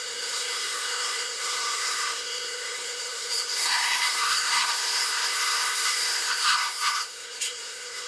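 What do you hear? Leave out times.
Turning chisel cutting a small spindle on a running wood lathe, a hissing, rasping cut that starts and stops in short strokes.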